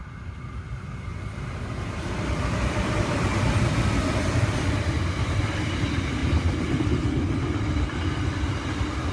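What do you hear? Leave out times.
Freight train passing at speed.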